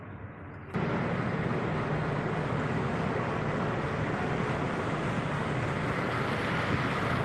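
Steady rushing noise of wind and churning water alongside a moving fast ferry, with the ship's drone underneath; it cuts in suddenly about half a second in, after quieter cabin noise.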